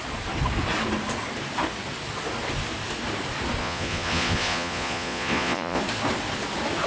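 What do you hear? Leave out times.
A knife cutting into a raw bitter gourd held in the hand: irregular crisp cuts and scrapes.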